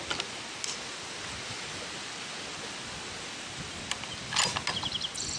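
Light clicks from handling and loading the Savage Axis II .243 bolt-action rifle, then one much louder sharp crack about four and a half seconds in, over a steady hiss of wind.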